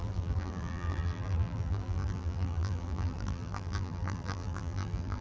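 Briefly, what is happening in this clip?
A Thoroughbred horse's hooves clopping at a walk on packed gravel, irregular light footfalls, over a low steady rumble.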